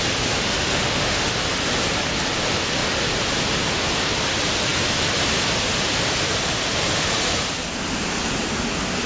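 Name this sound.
ocean surf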